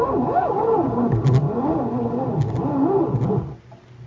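Fishing reel whirring during the fight with a hooked carp, its pitch wavering up and down, stopping abruptly near the end.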